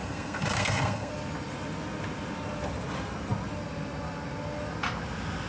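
JCB 3DX backhoe loader's diesel engine running steadily while its bucket tips soil and stones into a steel tractor trolley: a loud half-second rush of falling dirt about half a second in, then a few short knocks.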